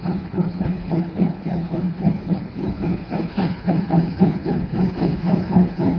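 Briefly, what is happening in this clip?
Steam tank locomotive 4015 Karel pulling away.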